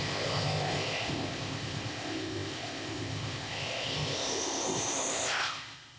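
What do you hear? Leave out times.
Supercharged 555-cubic-inch big-block Ford V8 on methanol making a full-throttle dyno pull.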